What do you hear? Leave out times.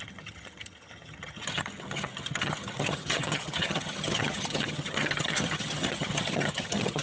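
Grass skis and ski poles on a grassy slope: pole tips planting and skis scraping and clacking over the turf in quick, uneven clicks.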